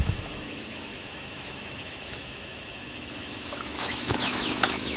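The rumble of a bomb explosion dying away in the first half second, then quiet outdoor background. About four seconds in, running footsteps through grass, about two strides a second.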